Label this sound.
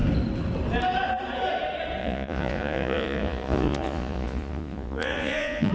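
futsal ball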